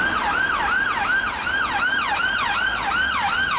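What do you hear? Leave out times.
UK ambulance sirens over road traffic. A fast warbling siren gives way to a slow wail that rises and falls.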